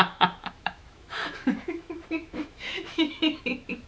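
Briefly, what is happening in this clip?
A woman laughing hard.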